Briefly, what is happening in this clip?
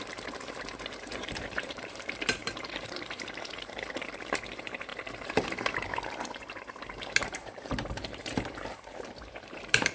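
Nigerian tomato stew with chicken frying and bubbling in oil in a pot, a steady sizzling crackle: the tomato base is properly fried down. A few sharp knocks, such as a spoon against the pot, stand out now and then.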